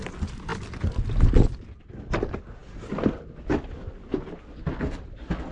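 Irregular footsteps and scuffs on rock, with a heavier thump about a second in.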